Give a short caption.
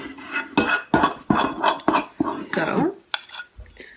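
Metal spoon clinking and scraping against a ceramic bowl while stirring a thick chocolate and coconut-oil mixture.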